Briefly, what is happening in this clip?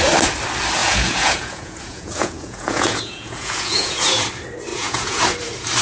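Nylon fabric of a Hennessy hammock and its snakeskin sleeves rustling and swishing as they are handled and slid along the hung hammock.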